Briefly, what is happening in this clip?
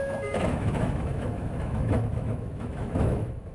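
Sliding passenger doors of a Tokyu 2000 series electric train closing, heard from inside the car.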